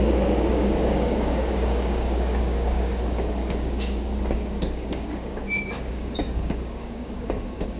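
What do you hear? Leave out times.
Train running on the rails.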